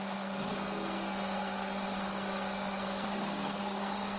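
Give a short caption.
Work Sharp electric belt knife sharpener running, a steady motor hum over a hiss, with a knife blade held in its guide against the belt.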